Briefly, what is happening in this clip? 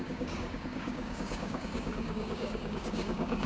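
A cat purring right against the microphone: a steady, fast rumble that grows gradually louder.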